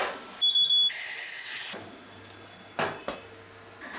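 A short high beep, then a burst of hissing about a second long that starts and stops sharply, followed by a faint low hum with two clicks.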